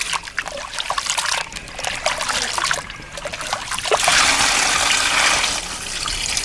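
Rice being washed by hand in an aluminium pot of water: splashing and swishing as the grains are stirred and rubbed. From about four and a half seconds in, the cloudy rinse water is poured out of the pot into a bucket in a steady stream for over a second.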